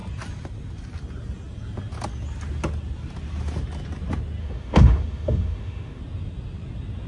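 Volkswagen Scirocco's driver's door handled as someone climbs in: small clicks and knocks, then the door shut with one loud thump about four and a half seconds in, followed by a smaller knock.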